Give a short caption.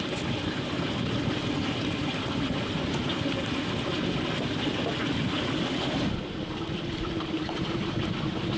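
Open cooking fire of dried corncobs and wood burning with a steady rushing noise and many small scattered crackles and pops.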